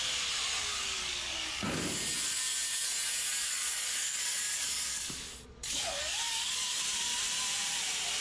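Angle grinder with a flap disc grinding a weld smooth on a steel frame rail, with a knock about one and a half seconds in. The grinder stops for a moment about five and a half seconds in, spins back up and bogs down again as it is pressed onto the metal.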